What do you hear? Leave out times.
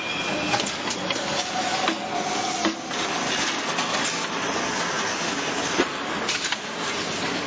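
Sleeve-wrapping machine on a welding-wire coil packing line, running with its roller conveyor.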